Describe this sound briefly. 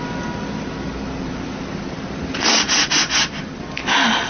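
A woman crying.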